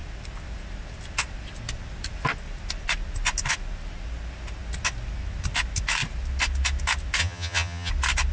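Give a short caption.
Lego bricks being pulled apart by hand.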